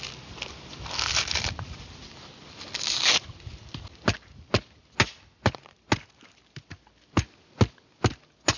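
Fibrous husk of a dry coconut being torn and worked. A stretch of rustling and tearing is followed, about four seconds in, by a run of sharp cracking strikes, roughly two a second.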